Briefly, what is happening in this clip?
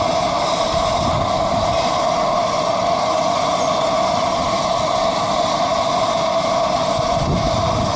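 A 15-inch-gauge miniature steam train, the locomotive Hurricane, rumbling over a road level crossing, with a few clicks as it approaches.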